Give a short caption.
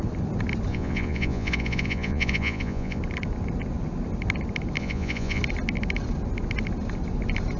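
Airbus A380 cabin noise during the climb after takeoff: a steady low roar of the engines and rushing air heard from inside the cabin.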